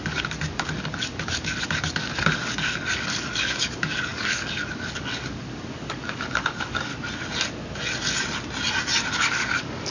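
Metal palette knife stirring and scraping paint around a small plastic cup, a fast run of rubbing scrapes that stops briefly a little past halfway, then resumes.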